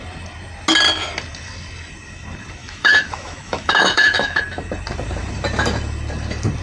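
Kitchen clinks and knocks as a strainer skimming foam off boiling plum juice is tapped against the rims of a metal pot and bowl: a handful of sharp strikes a second or two apart. A low steady hum comes in about halfway through.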